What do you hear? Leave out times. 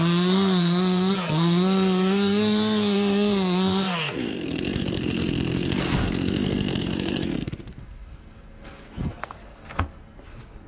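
Chainsaw cutting poplar wood.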